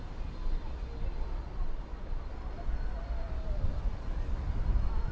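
Low, uneven rumble on the microphone of a handheld camera carried on a walk outdoors, swelling and dipping about once a second, with only faint background sounds above it.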